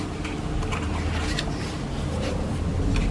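Sticker book pages being turned and pressed flat by hand: a few faint, short paper rustles and taps over a low steady hum.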